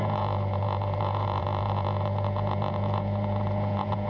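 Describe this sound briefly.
Personal watercraft engine running slowly.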